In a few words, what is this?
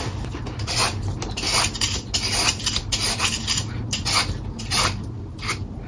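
vegetable peeler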